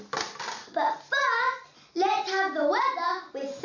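A sharp clap right at the start, then a young child's voice singing, its pitch rising and falling, through the rest.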